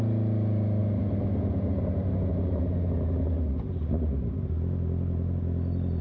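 Honda CB650R inline-four through a loud exhaust, its pitch falling steadily as the bike slows off the throttle, then running unevenly at low revs before settling into a steady idle about four and a half seconds in.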